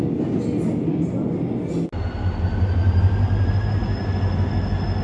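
A train passing close by, a dense rumble of wheels on rails. About one and a half seconds in, the sound cuts abruptly to a locomotive-hauled train approaching a platform: a strong, steady low engine drone with a faint high whine that rises slightly.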